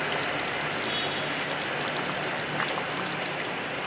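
Curry gravy simmering in a wide pan: a steady low hiss with faint scattered bubbling pops.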